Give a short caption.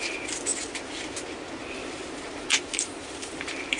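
Carving knife slicing chips from a small wooden workpiece: irregular crisp snicks of the blade through the wood.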